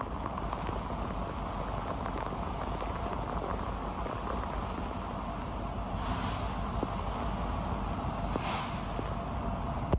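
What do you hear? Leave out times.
Heavy rain of a severe thunderstorm pouring down in a dense, steady roar, with a crackle of drops striking close by and wind swelling a couple of times.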